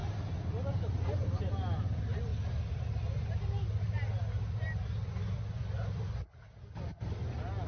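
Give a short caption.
Low steady rumble of a moving tour boat's engine and water, under the chatter of passengers.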